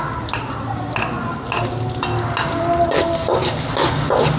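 Metal ladle clacking and scraping against a steel wok, stir-frying garlic and chilies in sizzling oil. The strokes come about every half second, then grow quicker and louder after about three seconds.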